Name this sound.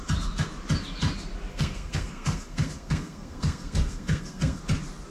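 marker pen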